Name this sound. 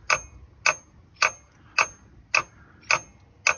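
relay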